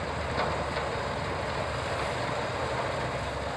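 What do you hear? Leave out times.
A sugarcane harvester and the tractor beside it running steadily.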